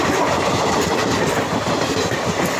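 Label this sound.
passenger train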